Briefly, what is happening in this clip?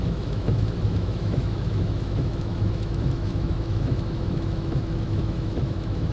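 Steady rumble inside a car's cabin driving through heavy rain on a flooded road: low road and tyre noise mixed with rain on the car and spray, with a faint steady hum.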